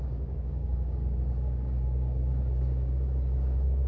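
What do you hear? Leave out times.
Scania CN230UD double-decker bus's nine-litre five-cylinder diesel and ZF Ecomat six-speed automatic gearbox under full-throttle kickdown, heard from inside the bus: a loud low drone with gearbox whine rising in pitch as the bus gathers speed.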